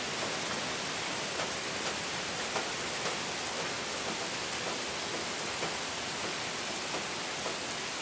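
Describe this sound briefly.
Heavy rain shower pouring down steadily, a dense hiss with scattered drop taps.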